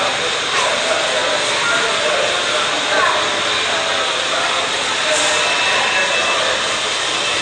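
Mitsubishi passenger elevator's centre-opening doors sliding shut, heard under a steady background of store noise with faint voices.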